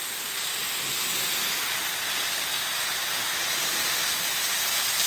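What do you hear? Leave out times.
Jet sprinkler throwing a long stream of water into tree foliage: a steady hiss of spray.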